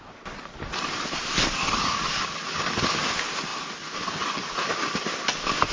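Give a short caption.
Skis sliding and scraping over snow on a downhill run, close to a body-mounted camera's microphone, full of small knocks and chatter.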